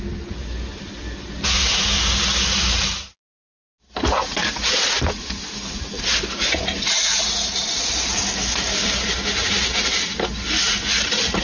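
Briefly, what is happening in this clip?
Kitchen handling sounds: a metal pot and a plastic lid knock and clatter a number of times.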